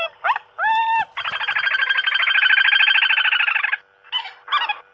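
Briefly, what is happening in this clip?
Recorded bird call played through a portable speaker as a trapping lure: a rapid run of short, arched whistling notes, some very loud, over a faint steady hum.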